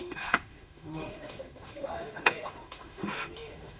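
Two sharp wooden knocks, about two seconds apart, as turned wooden chess pieces are set down on a wooden board, over people talking in low voices.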